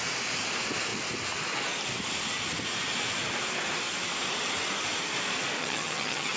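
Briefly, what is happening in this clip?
Heavy downpour in a severe thunderstorm: a steady, dense rush of driving rain and wind.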